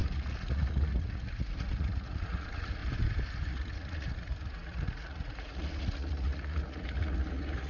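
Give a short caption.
Mountain bike with wide knobby tyres rolling along a dirt singletrack, heard from a camera mounted on the bike. Wind rumbles steadily on the microphone, and the tyres crunch over dirt and leaves while the bike knocks and rattles over bumps.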